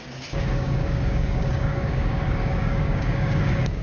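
A car running, heard from inside its cabin: a steady low rumble that starts abruptly about half a second in, with a faint steady hum above it.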